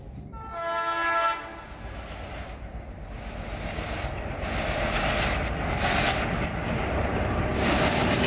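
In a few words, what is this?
train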